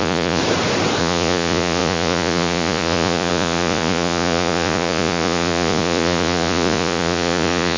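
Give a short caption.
Water rushing steadily over the small terraced travertine cascades of Havasu Creek: a constant, even rush of falling water.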